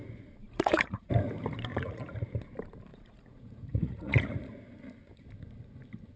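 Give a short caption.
Muffled underwater sound through a camera's waterproof housing.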